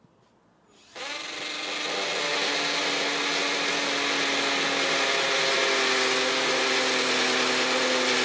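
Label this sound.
power drill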